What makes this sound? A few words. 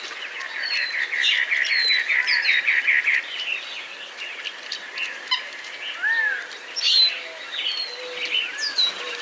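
birds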